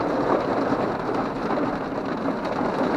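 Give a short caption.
Torrential rain and hail pelting a car's roof and windows, heard from inside the car as a dense, steady drumming.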